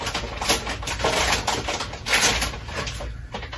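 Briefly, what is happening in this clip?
Irregular light clicks, taps and scrapes of kitchen handling: utensils and dishes being moved about.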